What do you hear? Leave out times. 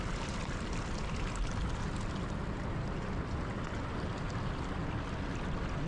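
Steady rushing noise of running water, with a few faint clicks scattered through it.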